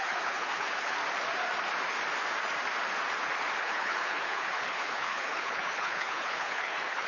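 Large audience applauding: a steady, sustained round of clapping.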